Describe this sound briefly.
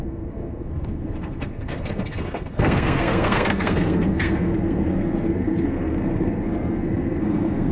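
Loud steady engine and road noise of a moving vehicle, recorded by its dashcam inside the cab.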